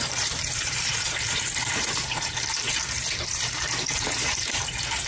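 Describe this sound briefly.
Water poured from a glass pitcher in a thin stream onto clay pebbles in a hydroponic net pot, heard as a faint, steady trickle.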